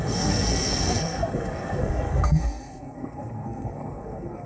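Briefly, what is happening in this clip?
Scuba breathing through a regulator underwater.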